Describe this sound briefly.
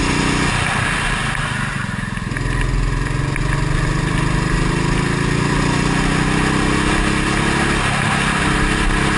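Go-kart engine heard from a camera mounted on the kart, its revs climbing steadily along each straight and dropping sharply several times as the driver lifts off for the corners.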